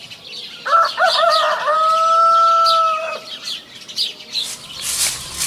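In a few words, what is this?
rooster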